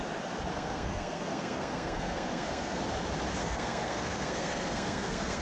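Steady rush of a creek's flowing water, an even hiss with no breaks.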